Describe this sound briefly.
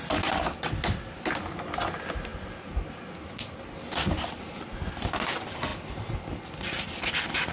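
Plastic wrapping crinkling and tearing in irregular rustles, with sharp clicks, as it is pulled off a book by hand.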